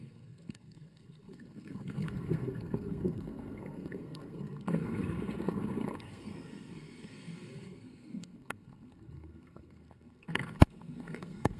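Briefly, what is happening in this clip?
Scuba diver breathing through a regulator underwater.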